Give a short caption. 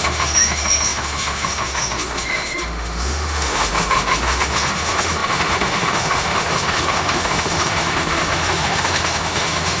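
Bulldozer's diesel engine running steadily under work.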